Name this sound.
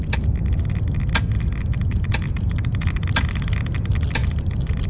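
explosion, clock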